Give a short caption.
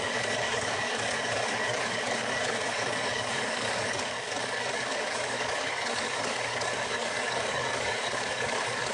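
Horizontal metal-cutting band saw running steadily, its blade cutting down through steel plate, with a thin high tone over the motor and blade noise.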